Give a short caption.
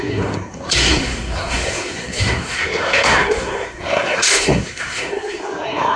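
Wardrobe cabinet doors being opened and shut.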